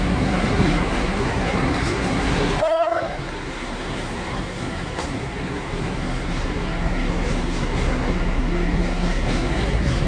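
SU46 diesel locomotive running past along the track, its engine rumbling steadily. A brief tone sounds about two and a half seconds in. The rumble grows louder again toward the end.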